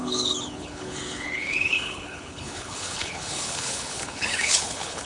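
The last guitar chord ringing out and fading within the first second, then faint outdoor quiet with a few scattered bird chirps and a couple of light clicks.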